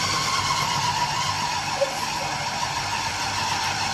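Electric food processor motor running steadily as it kneads bread dough in its bowl.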